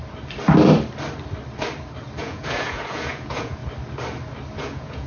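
A hard knock about half a second in, then a run of irregular light clicks and taps: a hot glue gun set down and a wooden dowel handled against plastic tile pieces on a tabletop.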